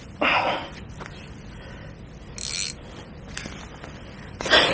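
A few short rustles and scrapes of gear being handled: one about half a second in, a brief hissing one in the middle, and another near the end.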